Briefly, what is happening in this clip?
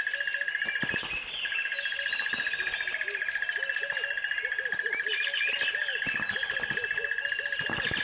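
A chorus of many small birds chirping and singing over a steady high-pitched drone.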